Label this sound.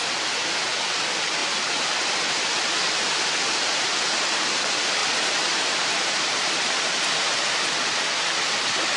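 ambient noise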